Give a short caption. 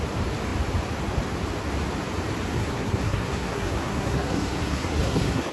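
Sea surf: waves breaking and rushing in a steady wash of noise, with wind rumbling on the microphone at times.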